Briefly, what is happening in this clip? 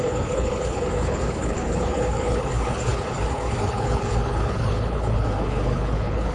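CNC lathe running: a steady machine drone with a few faint held tones.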